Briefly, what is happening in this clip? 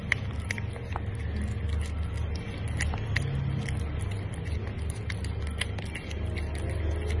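Cat licking a lickable paste treat from a squeeze pouch.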